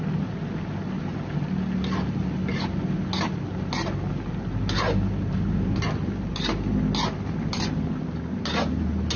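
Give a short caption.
Metal spatula stirring pork intestines in a wok.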